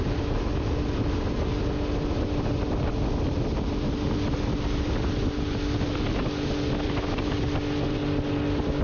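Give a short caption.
Outboard motor of a small aluminium boat running steadily under way, with rushing water and wind on the microphone.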